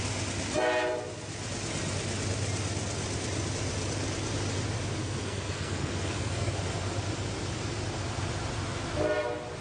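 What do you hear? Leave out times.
CSX freight train's diesel locomotive running with a steady low drone as it approaches and passes, its horn sounding short chord blasts.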